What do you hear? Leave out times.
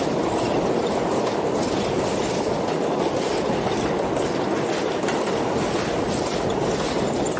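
New York City subway W train running on elevated track: a steady rumble with wheels clacking over the rail joints.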